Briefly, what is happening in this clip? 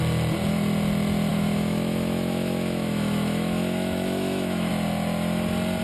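Onboard sound of a Ducati 1199 Panigale's L-twin engine at track speed, its note climbing under throttle and dropping back several times as the bike is ridden through corners.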